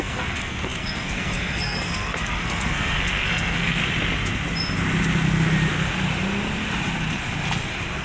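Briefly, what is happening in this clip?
Steady road traffic, with vehicles swelling past a few times, and light clicks and knocks from a knife cutting crystal guava.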